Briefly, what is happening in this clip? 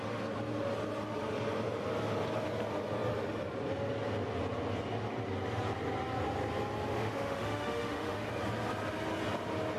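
A pack of Legends race cars running at racing speed, several high-revving Yamaha motorcycle engines overlapping, their pitch rising and falling as the cars pass and change speed through the turns.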